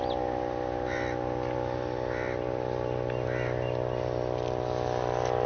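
Three short, harsh bird calls about a second apart, over a steady low hum made of many even tones.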